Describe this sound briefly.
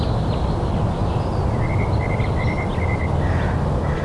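Small birds chirping in quick runs of short, high notes over a steady low outdoor rush of background noise.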